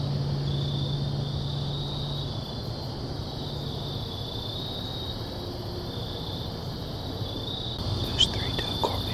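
Crickets chirping in a steady, pulsing chorus. About eight seconds in there is one sharp click, followed by a few faint clicks and rustles.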